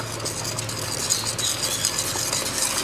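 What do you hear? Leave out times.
A metal ladle stirring and scraping around a metal saucepan of sweet and sour sauce as it is thickened with cornstarch, with a steady hiss beneath.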